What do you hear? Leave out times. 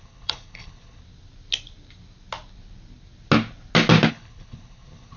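Smartphones being handled and set down on a marble tabletop: a scatter of short clicks and knocks.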